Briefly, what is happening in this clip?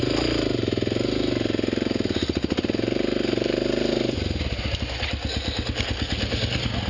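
Dirt bike engine close to the microphone, pulling up a loose, rocky climb.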